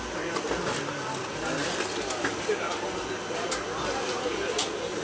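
Indistinct voices chattering over the steady running noise of a passenger train moving slowly alongside a platform, with a few sharp clicks.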